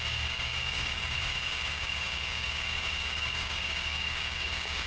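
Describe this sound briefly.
Room tone of the recording: a steady low electrical hum with a faint even hiss.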